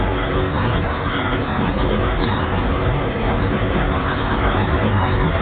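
Steady rush of a fast, shallow river's current flowing over stones, with a few brief high chirps about one and a half seconds in.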